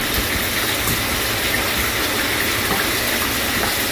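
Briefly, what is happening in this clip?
A steady hiss of kitchen background noise, with a couple of faint short taps.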